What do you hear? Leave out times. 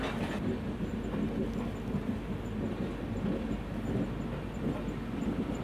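Two passenger trains passing each other at speed, heard from beside the open side of the moving train.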